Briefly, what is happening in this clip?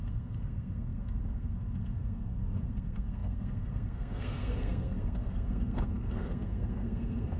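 Steady low engine and road drone heard from inside the cab of a moving vehicle.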